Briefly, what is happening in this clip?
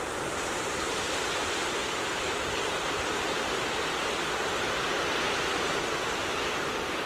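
Ocean surf washing steadily, an even rushing noise with no breaks or distinct events.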